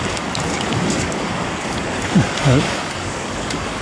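Calm shallow seawater washing steadily, with a few faint clicks.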